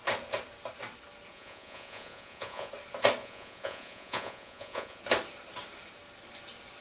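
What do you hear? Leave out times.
Irregular clicks, knocks and light clatter of a telescopic sight being unclipped from the top rail of an airsoft M249 and handled.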